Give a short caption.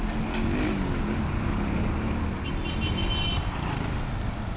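City road traffic heard from a bicycle: the engines of cars and motorcycles just ahead, over a steady low rumble of wind and road noise on the microphone.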